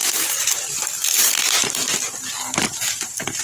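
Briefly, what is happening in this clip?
Cardboard packaging and packing tape being torn and pulled apart by hand.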